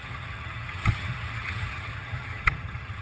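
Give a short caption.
Skis running through deep fresh powder snow, a continuous swishing hiss that starts as the skier pushes off, with wind rumbling on the camera microphone and a few sharp knocks along the way.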